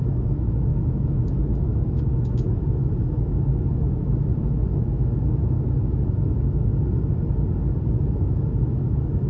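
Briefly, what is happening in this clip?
Steady cabin noise of an Airbus A220-300 in flight, heard from a window seat: a low hum from its Pratt & Whitney PW1500G geared turbofan engines.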